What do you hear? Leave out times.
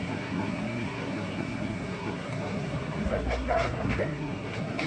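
An engine running steadily, with people's voices and calls over it.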